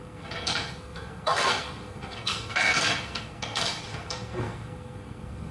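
Kitchenware clattering as it is handled: about five knocks and rattles of dishes and utensils, the loudest two near one and a half and two and a half seconds in, some ringing briefly.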